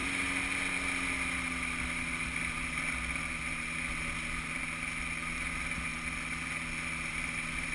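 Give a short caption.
Weight-shift microlight trike's engine and propeller running while the trike rolls over grass.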